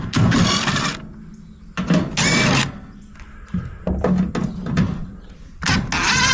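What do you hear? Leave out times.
A tool working on fasteners while dismantling an AC unit for scrap.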